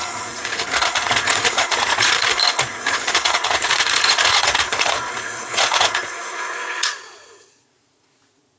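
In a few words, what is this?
hand mixer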